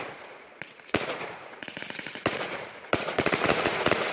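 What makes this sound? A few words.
fireworks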